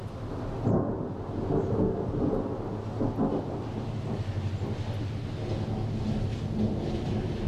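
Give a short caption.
Rolling thunder.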